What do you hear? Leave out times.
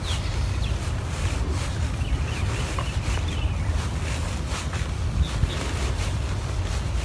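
Outdoor ambience: a steady low wind rumble on the phone's microphone, with faint, scattered bird chirps and a few light clicks.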